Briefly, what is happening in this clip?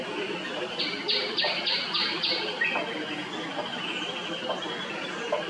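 Red-whiskered bulbul singing: runs of quick, evenly repeated chirps and scattered single notes over a steady background hiss. A few sharp clicks come through.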